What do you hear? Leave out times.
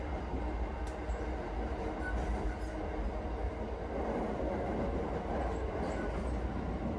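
Interior running noise of a JR 209 series 500 commuter train car under way: a steady rumble of wheels on rail and running gear.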